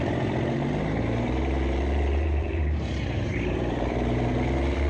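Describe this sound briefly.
Truck engine running.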